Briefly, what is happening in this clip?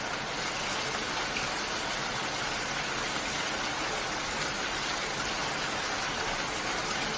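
Steady rain, a dense even hiss with no rhythm or pitch.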